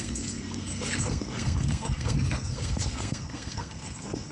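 A Rottweiler walking on a metal chain leash along a paved road, with footsteps, scuffs and scattered clinks. A low steady hum stops about a second in.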